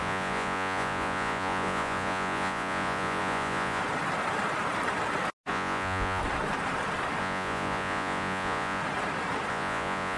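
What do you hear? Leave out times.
Steady rain falling, an even hiss of drops.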